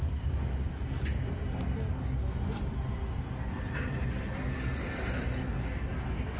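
Norfolk Southern double-stack intermodal freight train rolling past close by: a steady low rumble of well-car wheels on the rails with a few sharp clicks. Near the end comes a brief high-pitched sound.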